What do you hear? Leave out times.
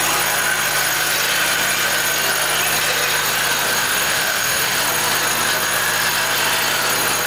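Vibratory bowl feeder running: a steady hum under a dense, even metallic rattle of the metal rods shaking along its spiral track.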